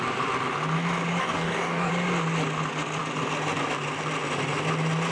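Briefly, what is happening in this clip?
Electric countertop blender grinding chunks of fresh tomato into a purée.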